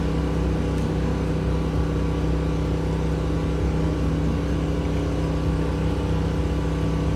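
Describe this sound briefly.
Steady machine hum made of several fixed low tones, unchanging in level.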